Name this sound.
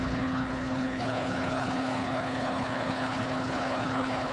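crane engine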